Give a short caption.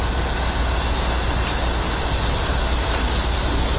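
Wind buffeting the microphone: a steady low rumble with a light hiss over it.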